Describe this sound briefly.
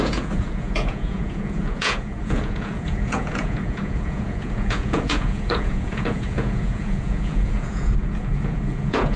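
Small plastic Polly Pocket toy pieces clicking and tapping as they are handled, fitted together and set down on a metal tabletop, in irregular scattered taps over a steady low hum.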